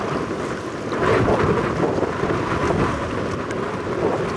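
Strong wind rushing over the microphone, with choppy waves splashing around a small boat.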